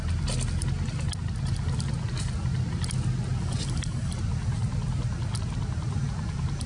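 An engine idling steadily, a low even hum, with scattered faint short high clicks over it.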